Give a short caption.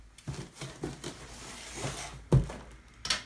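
Handling of a large cardboard monitor box: irregular taps, scrapes and rustles as a plastic packing strap is pulled off and the box is tipped over and laid flat on a wooden floor, with a few sharper knocks.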